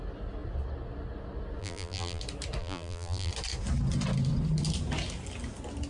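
Steady low rumble of a moving elevator car, with rustling and small knocks of a handheld phone and clothing from about two seconds in, and a brief louder low sound around four seconds in.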